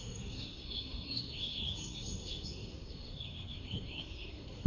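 Small birds chirping, a quick flurry of short, high, downward-sweeping notes from more than one bird. Near the end a sudden loud low rumble cuts in.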